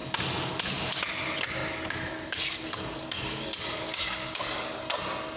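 Pallet dismantling machine at work: a steady machine hum with sharp knocks and cracks about two to three times a second, irregularly spaced, as pallet boards are worked apart.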